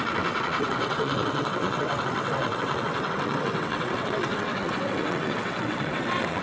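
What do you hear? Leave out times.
7mm-scale model steam locomotive, a Jubilee-class 4-6-0 No. 45562, running along the track hauling coaches: a steady running sound with fast, even clicking from the wheels and mechanism.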